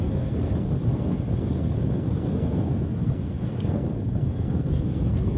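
Steady wind rumble buffeting the microphone of a moving motorbike, mixed with the bike's road and engine noise.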